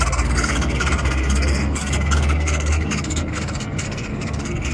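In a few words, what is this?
bird nestlings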